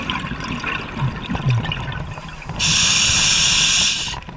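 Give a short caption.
A scuba diver breathing through a regulator underwater.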